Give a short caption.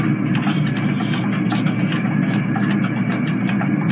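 A faint steady hum with light, irregular ticks and clicks over it.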